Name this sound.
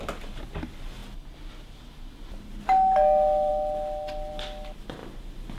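doorbell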